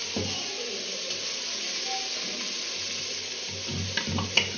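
Steel spoon scraping pounded spice paste out of a wooden mortar, over a steady hiss. Near the end come several sharp scrapes and taps of the spoon against the wood.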